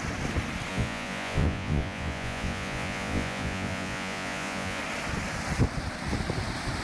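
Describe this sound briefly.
Muddy floodwater rushing and churning, with wind buffeting the microphone in irregular gusts.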